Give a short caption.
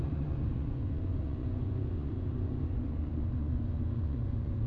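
Kawasaki ZX-9R's inline-four engine under way, with wind rush on the helmet camera.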